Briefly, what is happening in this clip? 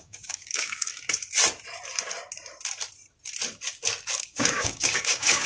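Paper sachets of baking powder and vanilla sugar powder being handled, torn and crinkled, with an irregular crackling rustle, while a wire whisk moves in a plastic bowl of flour.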